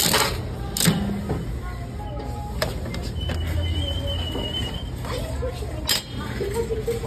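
Metal clicks and clanks from a capsule toy vending machine's coin mechanism and prize-chute flap as a capsule is dispensed and taken out. The sharpest click comes about a second in.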